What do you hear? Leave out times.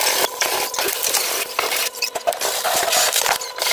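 Irregular scratchy strokes of a hand tool working a plaster wall, scraping and rubbing at the surface during wall preparation.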